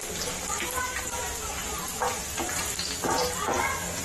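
Cashews and charoli nuts sizzling faintly in hot ghee while a wooden spoon stirs them in a nonstick pan, with a few soft clicks of the spoon against the pan.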